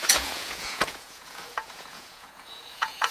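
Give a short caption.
Camp cookware and utensils being handled: a series of light clicks and knocks.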